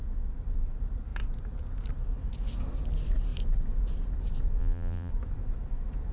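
Inside a moving car's cabin: a steady low rumble of engine and road, with a few light clicks and ticks scattered through it.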